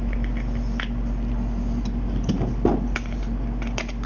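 Plastic modules of a toy robot being handled and fitted back together: a few light clicks, then a short cluster of small knocks and scrapes a little past halfway, over a steady low hum.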